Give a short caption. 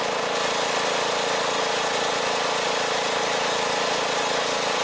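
Tractor engine running steadily, heard close up from on the machine as it pulls a fertilizer spreader across the field.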